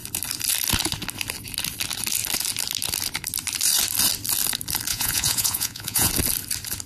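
Foil wrapper of a Pokémon booster pack being torn open and crinkled by hand: continuous crackling and rustling, loudest about three and a half seconds in.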